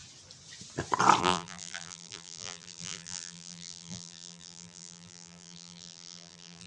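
A dog barks briefly, about a second in, over faint background hiss.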